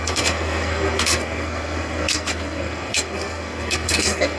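Knife cutting soft boiled gram-flour dough logs on a stainless-steel plate, the blade clicking against the metal with each cut: about half a dozen sharp taps at uneven intervals.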